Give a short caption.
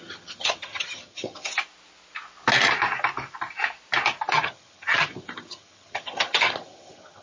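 Hard plastic parts of a toy pinball machine being handled and wiped clean: irregular knocks and clatters of plastic on plastic and on the bench.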